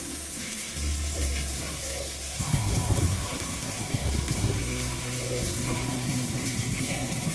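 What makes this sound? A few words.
frog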